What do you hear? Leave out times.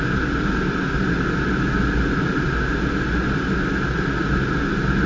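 Steady cockpit noise of a Gulfstream G550 business jet on approach: an even rush of airflow with the hum of its jet engines, unchanging throughout.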